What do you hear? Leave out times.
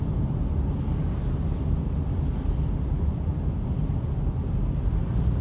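Steady in-cabin road noise of a car driving on a rain-soaked road: low engine and tyre rumble with the hiss of wet pavement and rain on the windshield.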